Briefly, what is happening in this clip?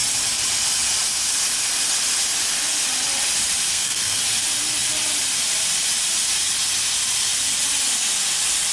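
CNC plasma cutter's torch arc cutting through metal plate: a steady hiss.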